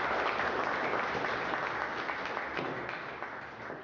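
Audience applauding: many hands clapping together, the applause gradually dying away.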